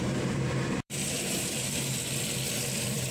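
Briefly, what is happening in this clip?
Kitchen tap running hard into a sink holding water and live crabs, a steady splashing hiss as the crabs are rinsed, over a steady low hum.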